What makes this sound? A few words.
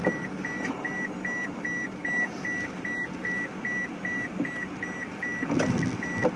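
car chime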